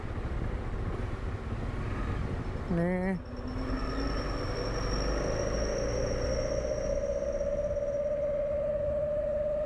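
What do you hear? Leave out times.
Motorcycle being ridden, its engine running under a heavy wind rumble on the microphone.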